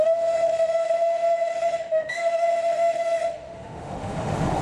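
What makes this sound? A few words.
steam whistle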